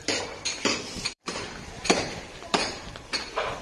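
Repeated hammer-like knocks, one every half second to a second, each with a short ring.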